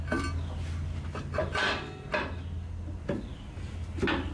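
Brake drum of a Ford 4000 tractor being pushed and rocked onto its wheel hub: about six short metal knocks and scrapes at uneven intervals. The drum fits tight on the hub because of new paint.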